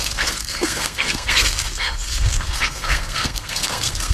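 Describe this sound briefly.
Puppies treeing a squirrel.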